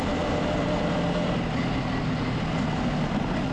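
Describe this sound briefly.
A vehicle engine runs steadily under load as it climbs a mountain road, with road and wind noise.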